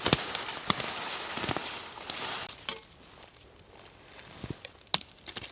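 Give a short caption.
Hand saw cutting through a thin tree trunk.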